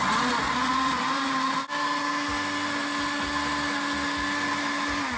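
Electric jug blender pulsing a smoothie of bananas, soya milk and cacao nibs: the motor starts, cuts out briefly about one and a half seconds in, runs again steadily, then winds down with a falling pitch near the end.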